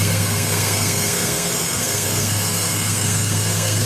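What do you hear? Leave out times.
1x30 belt sander running.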